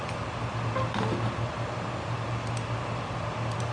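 A few small clicks of a cable connector being handled and pushed onto a small flight controller board, the sharpest about a second in, over a steady low hum.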